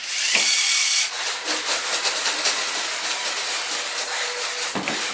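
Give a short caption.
Lego robot's small electric motors whirring as they drive its arm and frame along toothed gear racks.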